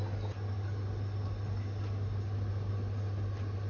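A steady low machine hum with a faint hiss behind it and a few light clicks.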